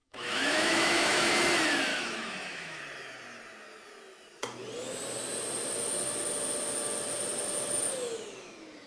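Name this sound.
vacuum cleaner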